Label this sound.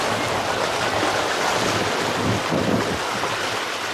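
waves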